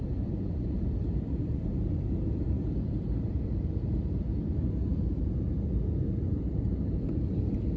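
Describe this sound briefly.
Steady low rumble of jet engines and rushing air heard from inside an Airbus A320 cabin as the airliner descends on approach, with a faint steady whine above it.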